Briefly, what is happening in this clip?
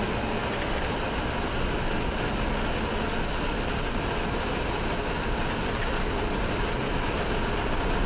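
Steady, high-pitched chorus of summer cicadas, with a low rumble beneath it.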